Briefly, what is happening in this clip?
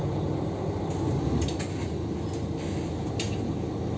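Cabin sound of an articulated Mercedes-Benz O530G Citaro bus: a steady drone of the engine and ZF Ecomat automatic gearbox, with body and road noise.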